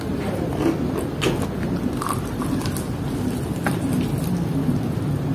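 A person biting into and chewing a crispy-coated fried chicken drumstick, with irregular sharp crackles as the coating breaks.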